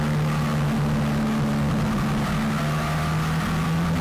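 Mazda MX-5 four-cylinder engine of a Locost-style race car, heard onboard, pulling at fairly steady revs through a corner. Wind and road noise run underneath.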